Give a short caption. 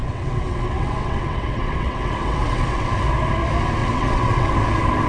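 JR East E531-series electric train running, pulling away after a station stop: a steady low rumble of wheels on rail under a motor whine that grows gently louder as it gathers speed.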